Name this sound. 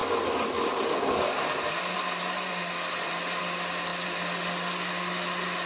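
blender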